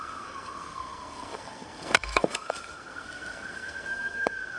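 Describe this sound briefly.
A hatchet splitting firewood on a chopping block.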